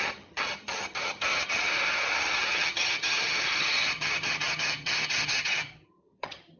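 Compressed-air blow gun hissing loudly into the underside of a Yamaha NMAX scooter engine that has run out of oil, in many short blasts with a couple of longer ones, stopping about five and a half seconds in.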